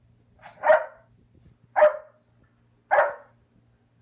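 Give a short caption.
A puppy barking at a cat.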